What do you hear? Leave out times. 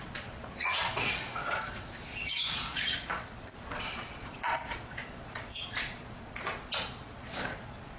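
Lovebirds calling.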